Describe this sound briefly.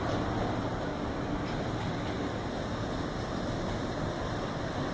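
Steady wash of breaking ocean surf mixed with road traffic passing on the beachfront road.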